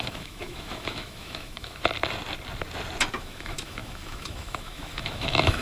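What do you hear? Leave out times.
Irregular clicks and knocks.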